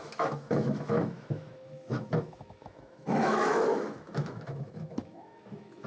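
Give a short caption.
Hands working at a wooden-framed, glass-sided dough prover cabinet.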